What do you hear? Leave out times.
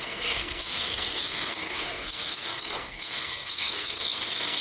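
RC drift car's motor and drivetrain whining close by, the pitch rising and falling again and again with the throttle, over a hiss of the tyres sliding on the asphalt.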